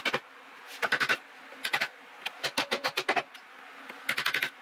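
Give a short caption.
Bench chisel being tapped down into the waste between dovetails in a cypress board, chopping it out.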